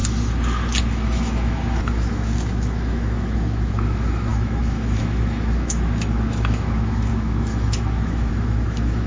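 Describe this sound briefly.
Steady low background rumble, with faint scattered clicks and rustles from fingers handling a small crimped wire connector.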